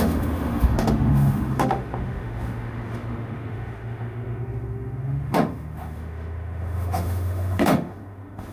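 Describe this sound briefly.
Rubber edge trim being pressed and worked onto a pickup tailgate's top edge by hand: a series of separate knocks and clicks.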